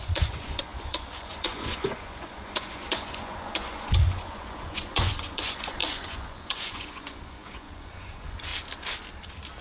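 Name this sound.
air hiss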